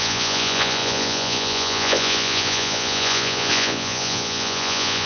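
Compact Bissell upright vacuum cleaner running as it is pushed over a shag rug, a steady whir with a few sharp crunching clicks as scattered debris is sucked up.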